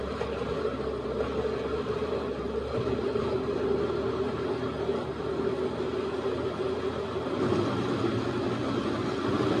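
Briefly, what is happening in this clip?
Countertop blender motor running, puréeing green tomatoes, onions and a chili in canned enchilada sauce.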